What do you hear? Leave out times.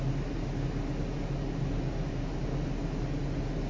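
A cargo ship's machinery running with a steady low drone and a constant hum.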